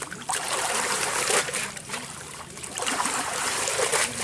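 Cast net being dunked and lifted in shallow river water, with splashing and water dribbling off the mesh in two spells.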